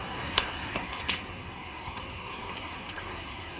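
Water poured from a plastic water bottle into a glass of yogurt to make lassi, a steady pouring and filling sound. A few sharp clicks come in the first second and a half.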